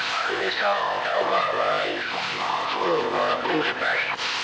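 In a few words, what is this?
CB radio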